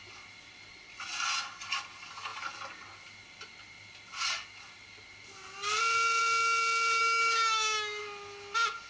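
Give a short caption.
Märklin sound decoder in an H0 model BR 01 steam locomotive playing through its small speaker: a few short hisses of steam.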